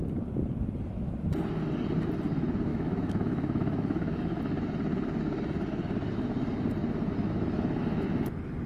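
Steady rumble of aircraft engines on an airfield flight line. A brighter hiss joins abruptly about one and a half seconds in and drops away again near the end.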